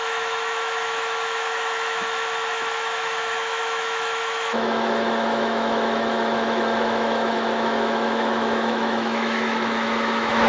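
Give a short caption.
Hot-air popcorn popper's fan blowing steadily as it roasts coffee beans.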